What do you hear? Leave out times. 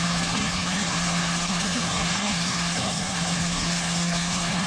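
Dragon Fly ultralight helicopter running steadily on the ground with its main rotor turning: an even, unchanging engine and rotor drone.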